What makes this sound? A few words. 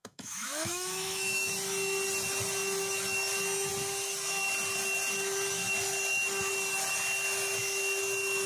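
car vacuum cleaner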